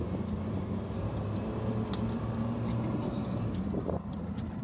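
Car engine running and tyres rolling on the road, heard from inside the cabin as a steady low hum.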